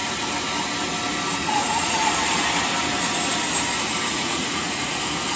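Sawmill machinery running steadily, a constant noisy din with a faint whine that comes in briefly about two seconds in.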